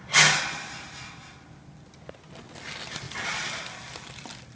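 Handling noise on the camera as it is reached for and switched off: a sudden hiss-like burst near the start that fades over about a second, a small click, then soft rustling against the device.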